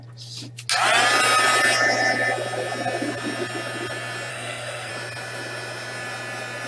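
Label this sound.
heat tool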